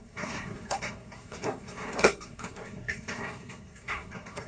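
Scattered light clinks and knocks of pots, bowls and utensils being handled at a cooking hearth, with one sharper knock about two seconds in.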